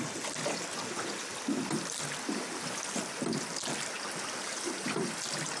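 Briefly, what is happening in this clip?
River water splashing and slapping around a drift boat.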